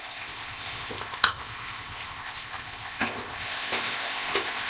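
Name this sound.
frying food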